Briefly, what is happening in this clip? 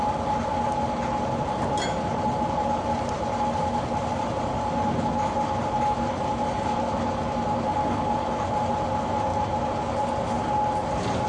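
Heavy machinery running steadily with a low hum and a high whine.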